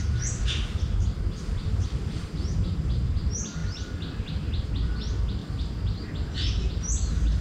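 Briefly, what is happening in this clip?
Birds chirping.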